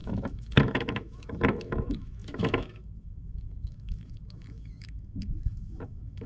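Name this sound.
fish handling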